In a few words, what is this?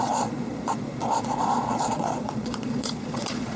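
marker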